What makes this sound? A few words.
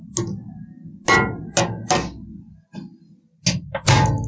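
knocking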